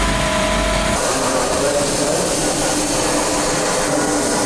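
A CNC milling machine runs with a steady whine for about the first second. The sound then switches to the steady hiss of an abrasive blast cabinet's air gun spraying grit onto a metal panel.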